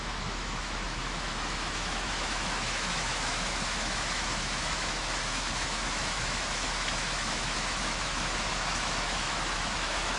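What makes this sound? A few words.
stream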